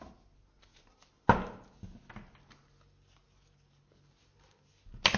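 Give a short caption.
A deck of tarot cards being handled.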